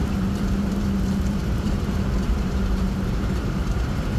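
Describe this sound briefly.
Steady engine and road noise of a vehicle driving along.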